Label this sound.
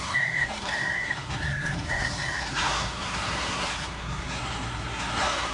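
bird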